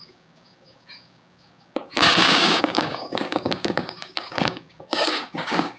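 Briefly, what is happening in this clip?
Camera handling noise.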